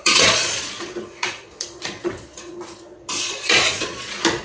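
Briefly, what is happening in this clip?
Metal slotted spoon scraping and clinking against a stainless steel pot while chicken pieces are stirred. A quiet start, a couple of single clanks.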